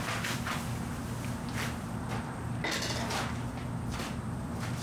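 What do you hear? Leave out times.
Knocks and clicks of objects being handled and set down on a worktable, including a small metal hand torch.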